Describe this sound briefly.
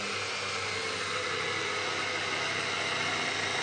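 Handheld electric polisher running steadily with a thin whine, its small wheel grinding and brushing across the surface and edges of a stainless steel channel letter.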